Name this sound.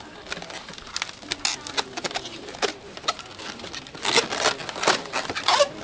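balloon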